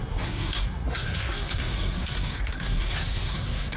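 Aerosol spray paint can hissing as a black tag is sprayed, in a few long bursts with brief breaks between strokes.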